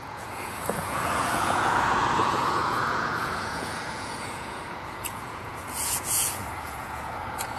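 A road vehicle passing: its tyre and engine noise swells over the first few seconds and then slowly fades away, with a few faint clicks.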